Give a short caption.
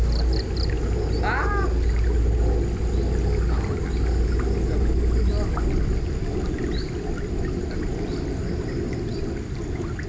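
Riverside ambience: wind buffeting the microphone over a low rush of flowing water, with scattered short chirps.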